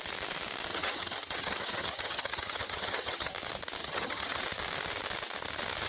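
Ground fountain firework spraying sparks: a steady, loud hiss laced with dense crackling.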